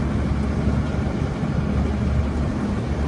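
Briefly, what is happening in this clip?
Self-propelled combine harvester's diesel engine and threshing machinery running steadily under load while cutting rice, a constant low drone.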